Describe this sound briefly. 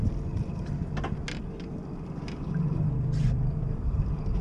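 Wind buffeting the microphone over the rumble of a fishing boat on the water.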